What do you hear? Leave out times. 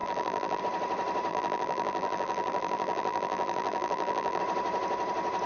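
Janome 4120 computerized sewing machine stitching a dense satin stitch (a closely spaced zigzag) at a steady speed: a rapid, even needle rhythm over a steady motor hum.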